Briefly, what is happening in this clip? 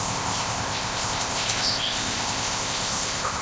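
Rural outdoor ambience.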